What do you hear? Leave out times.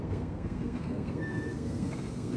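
Passenger coaches of a long train rolling past as it pulls out of the station, wheels clacking over rail joints with some wheel squeal.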